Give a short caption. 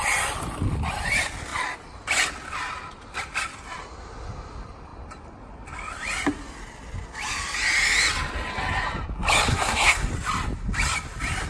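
Radio-controlled Arrma Typhon rally car with its electric motor whining in repeated bursts of throttle, the pitch rising and falling as it speeds up and slows, with tyre noise on the asphalt.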